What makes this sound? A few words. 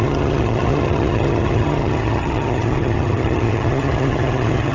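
motorcycle engine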